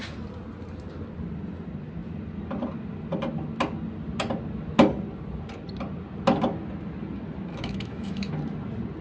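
Scattered clicks and knocks of a screwdriver and cables being worked at an inverter's terminals, the two loudest about halfway through, over a steady low hum.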